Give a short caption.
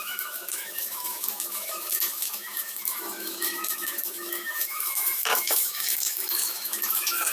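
Battered brinjal fritters deep-frying in hot oil.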